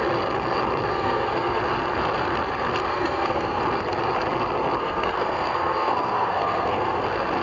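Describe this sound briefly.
Steady running noise of a model train, heard from a camera riding on one of its coaches.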